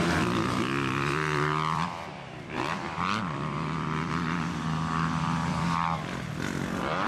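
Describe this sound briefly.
Motocross dirt bike engines revving hard and dropping off again and again as the bikes climb and jump the track, heard from trackside. The pitch rises and falls with each throttle blip, with a few sudden breaks where the sound jumps to another bike.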